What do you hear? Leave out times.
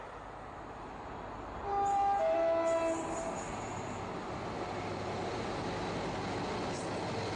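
Diesel-hauled passenger train passing with the steady running noise of coaches on the rails.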